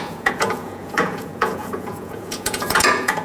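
Ratchet wrench on an oxygen-sensor socket clicking in short, irregular strokes as a new downstream O2 sensor is tightened down onto its crush washer. A quicker run of louder clicks comes a little after two and a half seconds in.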